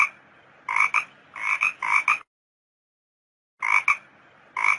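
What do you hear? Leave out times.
Frog calls repeating in a looped recording.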